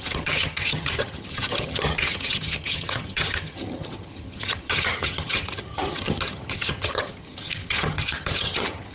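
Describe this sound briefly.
A deck of tarot cards being shuffled by hand: a fast run of papery card flicks and slaps.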